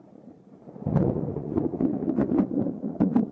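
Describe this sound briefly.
Thunder: a faint low rumble builds.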